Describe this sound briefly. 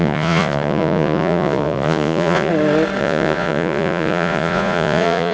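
Dirt bike engines revving hard and unevenly on a muddy enduro climb. The pitch keeps rising and falling with the throttle as the rear wheels spin for grip.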